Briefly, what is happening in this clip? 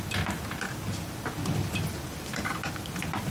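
A metal spoon stirring hot chocolate in a glass mug, clinking lightly and irregularly against the glass.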